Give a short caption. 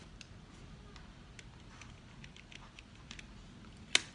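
A string of sharp clicks and taps from handling the bared plastic-and-metal mechanism of a walking toy dog.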